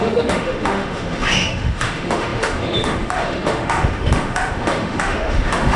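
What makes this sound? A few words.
table tennis ball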